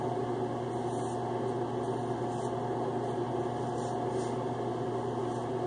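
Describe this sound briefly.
A steady low machine hum with several pitches in it, unchanging throughout, with a few faint short scrapes now and then from a safety razor drawn over the scalp.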